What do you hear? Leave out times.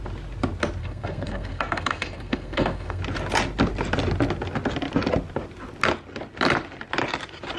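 Cardboard advent calendar being forced open by hand: many irregular knocks, thunks and scrapes of cardboard.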